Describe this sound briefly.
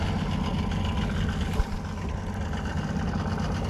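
Small boat's outboard motor running steadily, a low continuous drone with a few brief knocks.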